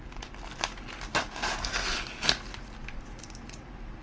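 Padded mailing envelope crinkling and crackling as it is handled and turned over in the hands, with irregular sharp crackles, the loudest about a second and a half and two and a half seconds in.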